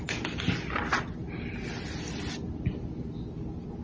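Hymnal pages being handled and turned: a sharp click near the start, a few light ticks, then a brief paper hiss about one and a half seconds in.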